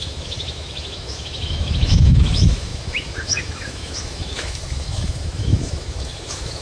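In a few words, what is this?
ambience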